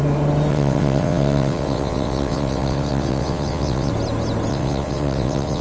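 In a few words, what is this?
little grebe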